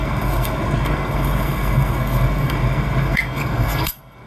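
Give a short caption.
Small metal clicks and jingling of a Zippo aluminium fuel canister's snap hook, chain and split ring as it is handled. The clicks are scattered over a steady low hum.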